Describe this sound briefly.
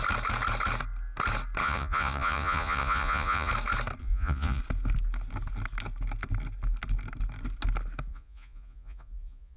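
Airsoft rifle firing on full auto in long bursts with a rapid rattling whine.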